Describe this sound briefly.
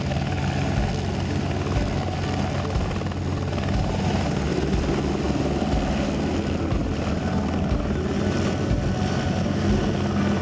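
AS350 Écureuil light helicopter flying close and hovering low on a long cargo line: steady loud rotor chop with a steady high turbine whine.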